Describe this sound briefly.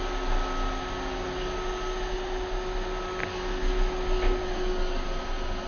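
Roomba robot vacuum running, a steady motor whir with a held whine that goes on throughout.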